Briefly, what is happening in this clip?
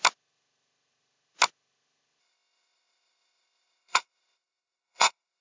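Computer mouse clicks.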